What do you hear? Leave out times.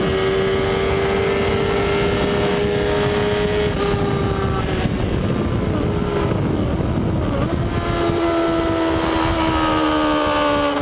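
Suzuki GSX-R sport bike's inline-four engine heard from on board at racing speed, with heavy wind rush.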